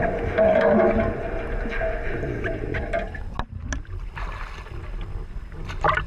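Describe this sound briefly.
Water sloshing against a camera at the surface.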